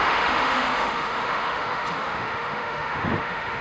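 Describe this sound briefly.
Road traffic passing on a roundabout road: cars go by one after another with tyre and engine noise.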